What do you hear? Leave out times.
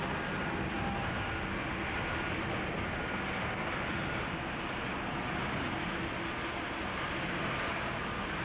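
Boeing 787-8 airliner's Rolls-Royce Trent 1000 turbofans at takeoff thrust: loud, steady jet engine noise through the takeoff roll, lift-off and initial climb.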